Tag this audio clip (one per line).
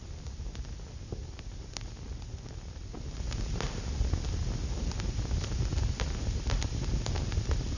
Medieval
flame
Torch
fantasy